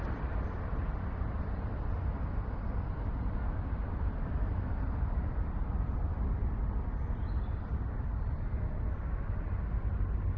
Kapellen, België - Sluitingsprijs Putte - Kapellen
the last cycling race of the year in Putte - Kapellen
waiting for "the peleton"
Kapellen, Belgium